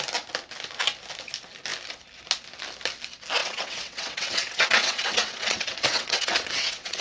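260 latex twisting balloons rubbing and creaking against each other and the hands as they are twisted and tied together: a rapid, irregular run of crinkles and creaks, busier in the second half.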